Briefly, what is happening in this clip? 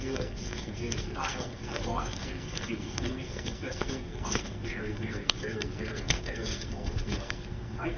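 Stack of 2018 Score football trading cards being flipped through by hand: soft repeated clicks and slides of card against card.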